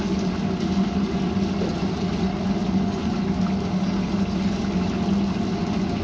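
Commercial gas wok range running: the burners give a steady, continuous roar with a low hum underneath.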